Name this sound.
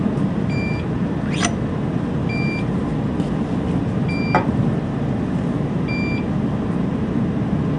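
centrifuge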